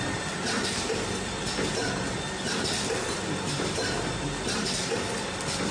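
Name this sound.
cartoning machine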